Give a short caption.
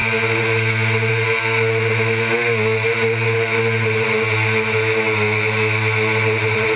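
DJI Flame Wheel 450 quadcopter's four brushless motors and propellers running steadily, heard up close from the camera on its frame: a steady drone with a strong held tone that shifts slightly in pitch now and then as the motors adjust.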